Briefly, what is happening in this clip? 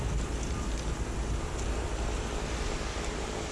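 Wind buffeting an outdoor action-camera microphone, a steady low rumble that eases a little later on.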